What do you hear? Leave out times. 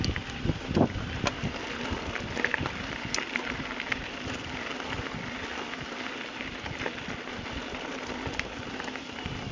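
Electric mountain bike riding over a rough gravel track: tyres crunching and crackling on loose stones, with the bike rattling and a steady low hum underneath.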